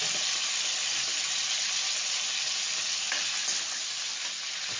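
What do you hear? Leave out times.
Chicken hearts frying in hot oil in a wok: a steady sizzle, with a few sharp taps and scrapes of a metal spatula against the pan as they are stirred.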